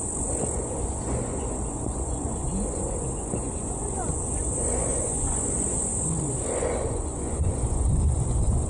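Insects chirring: a steady high-pitched buzz that swells and eases a little, with no break.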